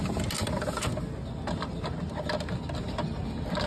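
Coin-operated toy vending machine being worked after four coins are fed in: a series of irregular mechanical clicks and knocks, with a louder knock near the end.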